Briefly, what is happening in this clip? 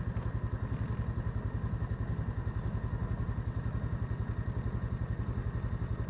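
Quad bike engine idling steadily, with an even, rapid low pulse.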